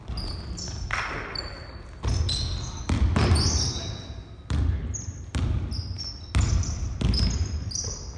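Basketball bouncing on a wooden gym floor, with sneakers squeaking in short high chirps as players cut and stop.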